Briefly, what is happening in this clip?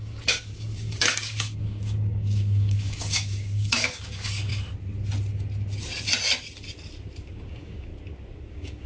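A thick steel buffer-beam plate clanking and scraping on the steel bed of a hydraulic press as it is shifted and repositioned, with many sharp metallic knocks.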